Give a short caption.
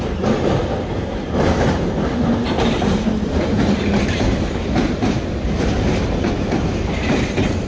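London Underground Bakerloo line tube train running into the station, its wheels clattering over rail joints and points.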